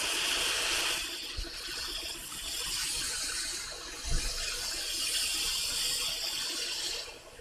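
Hot air rework station blowing a steady hiss of hot air onto a circuit board to desolder a shorted MOSFET. There is one low bump about four seconds in, and the airflow dies away near the end.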